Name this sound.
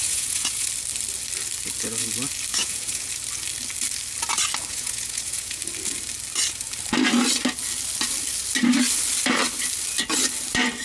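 stirring pot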